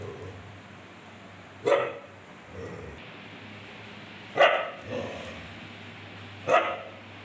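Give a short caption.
A dog barking.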